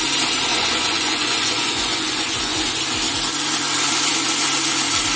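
Electric mixer grinder motor running loud and steady, its jar grinding fried tomatoes, onions, chillies and cashews into a thick puree with no water added.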